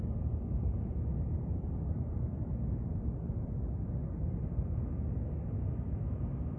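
Delta Boeing 757's jet engines running steadily, a low even rumble with no rise or fall, which the filmer guesses is an engine test.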